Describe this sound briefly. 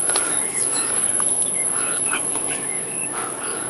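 Outdoor bush ambience: birds chirping on and off over a low steady hum.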